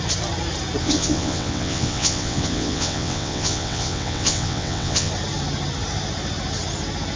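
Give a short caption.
Outdoor background noise.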